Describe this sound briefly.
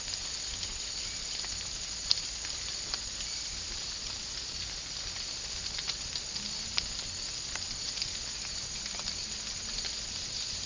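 Light rain pattering, with scattered sharp drop ticks over a steady high hiss.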